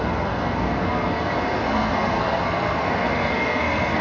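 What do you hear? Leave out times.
Boeing 757-200's twin jet engines on final approach with the landing gear down.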